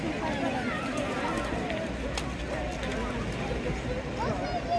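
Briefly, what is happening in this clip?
Crowd of many people talking and calling out at once: a steady babble of overlapping voices, with no single voice standing out.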